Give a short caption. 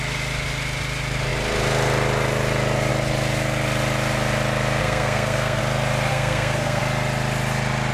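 Pressure washer running steadily with the hiss of a foam cannon spraying.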